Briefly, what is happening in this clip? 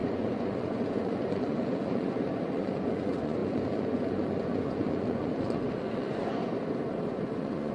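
Steady road noise of a car driving along a paved road, heard from inside the cabin: tyre and engine noise with no change in speed.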